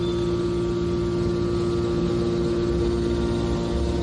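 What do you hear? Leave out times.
Hydraulic metal baler's power unit, an electric motor driving the hydraulic pump, running with a steady hum.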